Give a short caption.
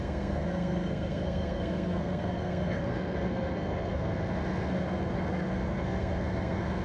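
BMW R1200GS boxer-twin engine running at road speed under road and wind noise, heard from on the bike.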